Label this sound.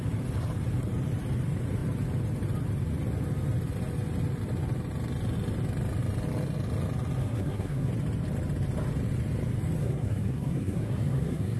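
motorcycle traffic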